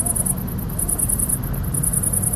A powerful locust sing in the grass of a pasture.
Sahurs, France, 18 September 2016